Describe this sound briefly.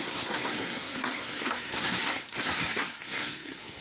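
A 100-lb electric Primal RC Mega trail truck with a sensored Castle motor crawling over dry sticks and forest litter.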